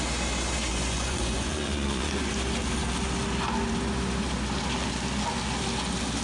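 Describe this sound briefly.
Diesel engine of a JCB single-drum road roller running with a steady low hum, fading gradually as the roller moves away.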